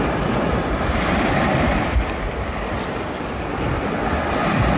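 Sea surf washing on a shingle beach, a steady swelling rush, with wind buffeting the microphone that grows stronger near the end.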